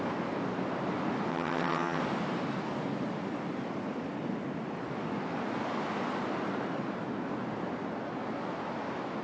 Wind, winter, strong, trees, cold, 08
Cold winter wind blowing, gust, conifer trees (2008). Zoom H2 internal mics.
cold, gusts, tree, wind, winter